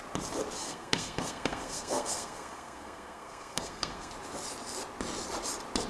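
Chalk writing on a chalkboard: scratchy strokes broken by sharp taps as the chalk meets the board.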